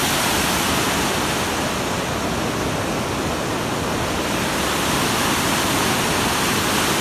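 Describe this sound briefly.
Swollen river in flood rushing through rapids: a steady, loud roar of water.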